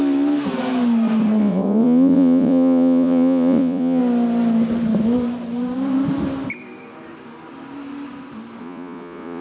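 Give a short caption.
Honda Civic Type R rally car's engine driven hard at high revs, its pitch dipping and climbing again and again with gear changes and lifts off the throttle.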